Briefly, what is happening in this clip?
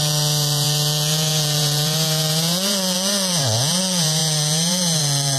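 Two-stroke chainsaw running at full throttle through a felled tree trunk. The engine note dips and recovers again and again as the chain bogs in the wood.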